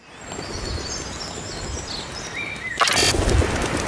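Outdoor ambience fading in with faint bird chirps, then about three seconds in a sudden loud flutter of pigeons' wings as a flock takes off.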